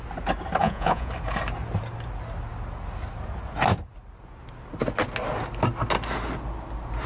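Hands handling a car's interior trim: a string of plastic clicks and knocks, one loud sharp knock a little under halfway in, then a quick run of clicks as the sun visor and its mirror cover are worked.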